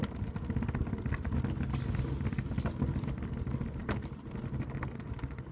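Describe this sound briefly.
Razor RipRider ride-on trike rolling over tarmac: a steady low rumble from the wheels, with frequent rattles and clicks.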